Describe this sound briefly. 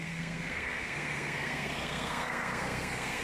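A distant engine droning.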